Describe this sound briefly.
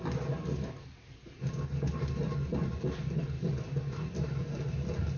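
Sesame seeds being ground in a ridged ceramic suribachi with a wooden surikogi pestle: a continuous scraping, gritty rasp from the pestle working round the bowl.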